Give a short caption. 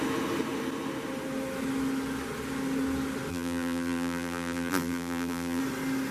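Daewoo Puma 15 CNC slant-bed lathe running with its spindle turning a workpiece: a steady machine whine and hum.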